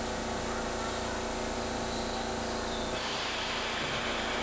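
Keihan 13000 series electric train at a platform: a steady electrical hum while it stands, then it starts to pull away about three seconds in, with a rising motor whine and wheel noise.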